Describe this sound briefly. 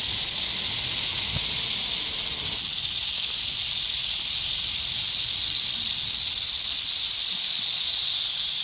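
Snake hissing: a continuous high hiss that doesn't let up.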